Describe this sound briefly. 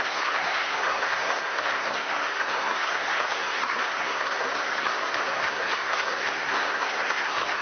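Audience applauding.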